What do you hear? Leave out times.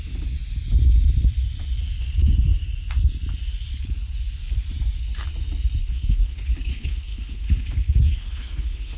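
Steady hiss of a fine water spray from a hose nozzle showering over potted succulents. A few dull thumps come and go, scattered through it.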